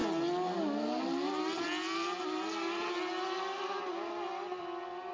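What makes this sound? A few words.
motorcycle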